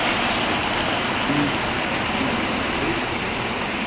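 00 gauge model train of coaches rolling past on the track, a steady rushing rattle of metal wheels on rails that eases off slightly near the end.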